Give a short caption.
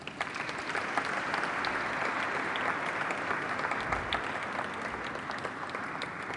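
Audience applauding.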